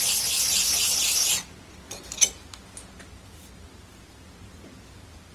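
An ice auger blade being honed on a sharpening stone in quick rasping back-and-forth strokes that stop abruptly about one and a half seconds in. A few light clicks and one sharp clink follow as the steel is set down and handled.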